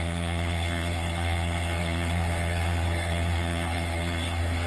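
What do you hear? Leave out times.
Single-engine light aircraft's piston engine and propeller running in flight: a steady drone with a strong low hum.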